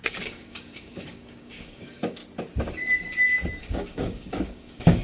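Irregular thumps and knocks of someone moving down a carpeted staircase with bags for the car, the loudest thump about four and a half seconds in. A short high tone sounds for about a second near the middle.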